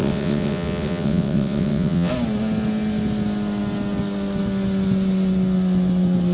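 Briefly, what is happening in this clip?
Stock 1984 Yamaha RD500's 499 cc liquid-cooled V4 two-stroke engine running on the road.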